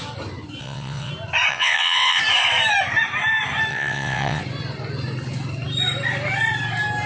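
Roosters crowing: a loud crow about one and a half seconds in and a fainter one near the end, over a steady low hum.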